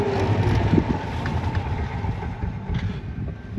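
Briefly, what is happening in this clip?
Golf buggy driving along, a steady low rumble of its motor and tyres.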